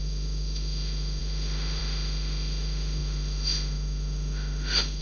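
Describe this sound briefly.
Steady electrical mains hum.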